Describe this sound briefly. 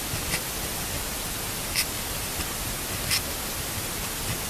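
M&G 0.28 mm fine-tip gel pen writing on smooth notebook paper.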